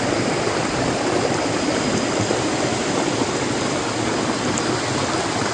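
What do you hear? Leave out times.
Shallow rocky stream running steadily over stones.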